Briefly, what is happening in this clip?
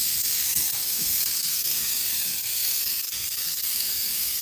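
Aerosol can of 3M Super 77 spray adhesive spraying in steady hisses.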